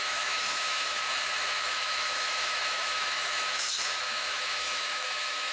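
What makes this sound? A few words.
air blower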